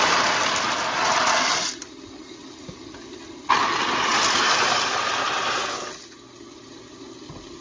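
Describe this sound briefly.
Dry rotini pasta poured from two cardboard boxes into a pot of boiling water.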